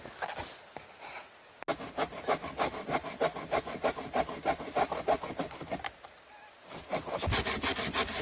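Hand saw cutting through a dead fallen log with steady back-and-forth strokes, in two bouts with a short pause between them; the second bout ends as the section comes free.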